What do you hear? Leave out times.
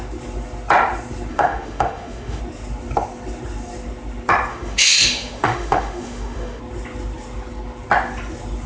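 Large chef's knife chopping garlic on a wooden cutting board: irregular knocks of the blade on the board.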